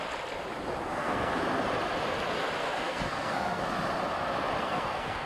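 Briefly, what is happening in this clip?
Sea waves breaking and washing ashore.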